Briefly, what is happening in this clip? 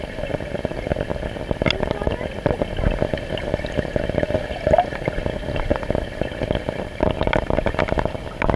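Raindrops hitting the surface of a swimming pool, heard from a camera at and below the waterline.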